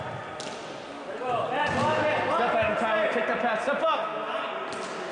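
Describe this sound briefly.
Players and bench shouting in a large, echoing indoor rink. Scattered sharp knocks and slams from broomball play run through it: brooms striking the ball, and the ball or players hitting the boards.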